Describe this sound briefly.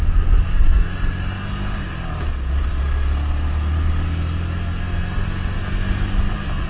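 Suzuki GZ150 motorcycle's single-cylinder four-stroke engine running at low road speed. Its note rises and falls as the throttle is opened and closed, over a heavy low rumble at the helmet-mounted microphone.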